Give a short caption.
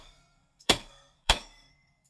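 A shot timer's short start beep.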